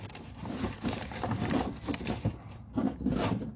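Irregular knocks, taps and rubbing from a phone camera being handled and repositioned, with louder clusters in the middle and near the end.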